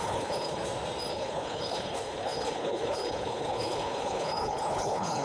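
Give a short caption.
Radio-controlled scale construction machines working: a steady mix of small electric motors and whining gear and hydraulic pumps.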